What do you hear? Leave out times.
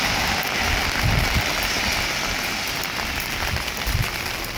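Heavy rain falling on pavement: a steady hiss of rain with scattered ticks of drops.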